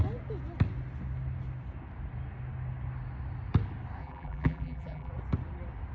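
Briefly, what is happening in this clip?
Basketball bouncing on a concrete sidewalk: a handful of single, spaced-out bounces, with young children's high voices calling out in between.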